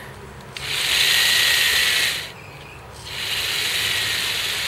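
Vintage Tamiya Frog RC car's brushed electric motor and gearbox spinning up in two short whirring runs of about one and a half to two seconds each, with a faint high whine. It cuts out between runs because the battery is nearly flat.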